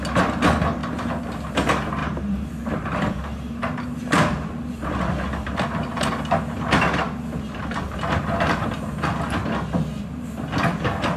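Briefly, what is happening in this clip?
JCB tracked excavator's diesel engine running, its pitch dipping and recovering over and over as the hydraulics take load.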